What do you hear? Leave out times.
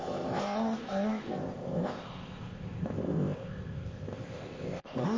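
Small dirt bike engine revving hard under load as it climbs a steep dirt hill, its pitch rising and falling again and again as the throttle is opened and eased.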